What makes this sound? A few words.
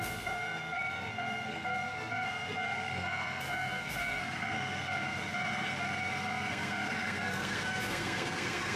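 train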